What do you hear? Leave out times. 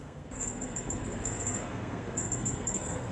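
Stick (arc) welding on a steel-tube frame.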